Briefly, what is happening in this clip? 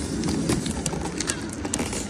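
Handling noise from the camera and a light being repositioned: scattered light taps and clicks over a low background noise.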